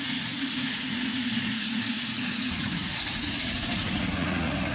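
Modified pulling tractor's engine running flat out under load as it drags a weight-transfer sled, a loud steady engine note over a dense roar. The steady note drops away about two and a half seconds in.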